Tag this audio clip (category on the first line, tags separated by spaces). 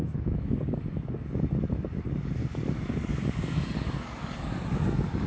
Soundscapes > Urban
car city driving tyres